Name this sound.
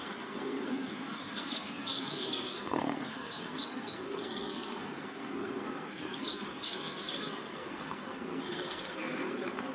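songbird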